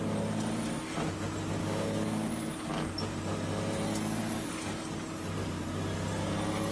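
International truck's diesel engine heard from inside the cab while the driver shifts an 18-speed manual gearbox. The engine pitch climbs, then breaks off and drops at each upshift, several times over.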